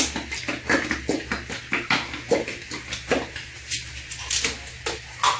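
Irregular light clicks and knocks from plastic paint cups being picked up and handled, over a low steady hum.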